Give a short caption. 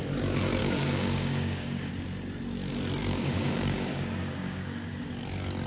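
An engine running steadily.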